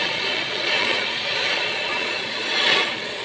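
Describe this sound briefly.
Oxy-fuel gas torch flame hissing steadily as it heats a cast-iron tractor rear axle housing.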